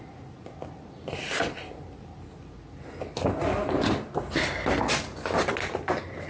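A picture book handled in the hands: after a near-silent pause, a run of faint paper rustles and soft taps as the pages and cover are flipped over and turned around.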